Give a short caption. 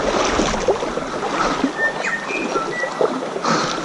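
Legs wading through a shallow river, with water sloshing and splashing irregularly at each step.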